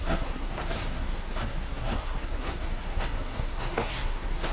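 Felt-tip permanent marker drawing short strokes on paper, about two strokes a second.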